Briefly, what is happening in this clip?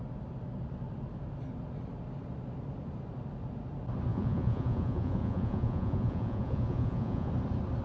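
Steady road noise inside a moving car's cabin: engine hum and tyre rumble.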